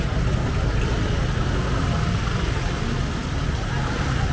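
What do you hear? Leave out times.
Busy street ambience with a steady low rumble of traffic.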